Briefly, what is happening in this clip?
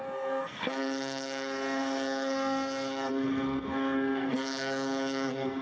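Fednav cargo ships' horns sounding in turn: a string of deep, steady horn blasts, some long and some short, breaking off and starting again about a dozen times.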